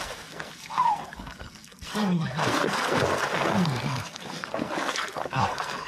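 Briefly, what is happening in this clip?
Shallow lake water splashing and sloshing around legs as a person wades out of cold water. Several short gasping groans that fall in pitch come from the wader in the cold.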